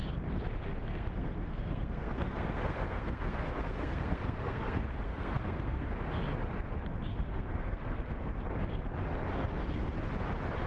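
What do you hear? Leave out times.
Steady rush of wind and airflow buffeting the microphone of a camera riding on an unpowered radio-control slope-soaring glider in flight.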